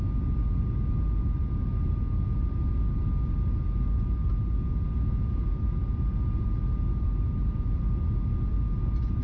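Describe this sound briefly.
Airliner cabin noise during the descent to land: a steady low rumble of engines and airflow with a thin, constant whine over it.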